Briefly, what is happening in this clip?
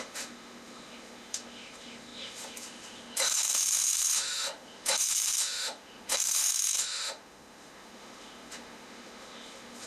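MIG welder laying short stitch welds on a steel car muffler shell.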